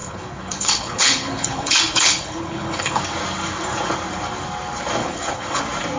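Metallic clicks and scrapes of a silencer being fitted onto a pistol. They come as a short cluster of sharp strokes from about a half to two seconds in, played through a TV speaker.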